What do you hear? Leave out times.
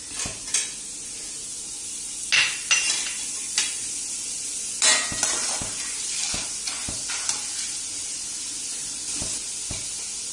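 Roasted split chickpeas going into hot oil in an aluminium kadai.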